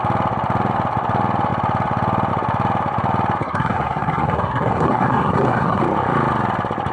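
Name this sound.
lawnmower engine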